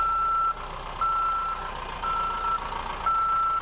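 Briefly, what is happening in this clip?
Caterpillar motor grader reversing.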